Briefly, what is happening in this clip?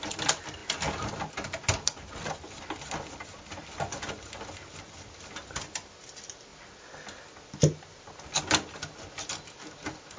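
Scattered small clicks and knocks of hands and a screwdriver handling the plastic frame and metal parts of a cassette deck's tape mechanism during teardown.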